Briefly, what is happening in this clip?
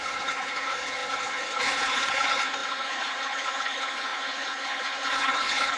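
KBC RD-75 radial drill press running: its 2 hp motor and geared head give a steady whine of several tones.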